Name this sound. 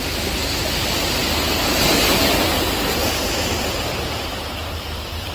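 ocean waves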